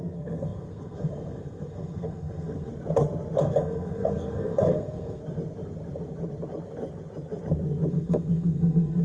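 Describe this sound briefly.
Electric tram running along narrow-gauge track: a steady motor hum, with sharp wheel clacks over the rail joints and points, often in quick pairs.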